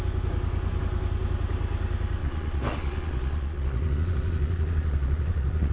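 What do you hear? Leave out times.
Adventure motorcycle engine running at low, steady revs on a rough rocky dirt track, with stones and the bike clattering over the rocks.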